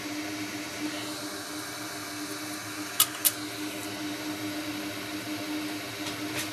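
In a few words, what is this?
fume extractor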